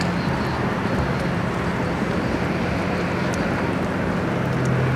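Steady outdoor background noise: a continuous hiss with a low drone underneath.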